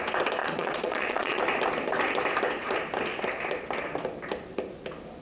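An audience applauding in a hall, starting all at once and dying away over the last second or so.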